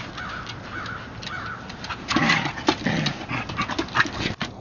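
Two German Shepherds play-fighting: panting and short low vocal sounds from the dogs, loudest a little past the middle, with scattered clicks and scuffles of paws and claws on the deck boards.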